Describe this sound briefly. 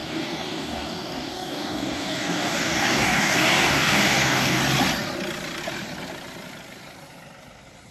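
Nissan Patrol four-wheel drive climbing a soft sand dune track, its engine working under load and its tyres churning the sand.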